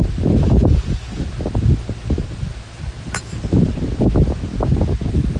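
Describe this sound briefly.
Outdoor wind buffeting the phone microphone in irregular low gusts.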